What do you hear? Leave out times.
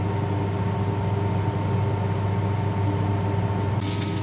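Steady mechanical hum of a kitchen cooktop or exhaust fan, with water boiling in a steel stovetop steamer.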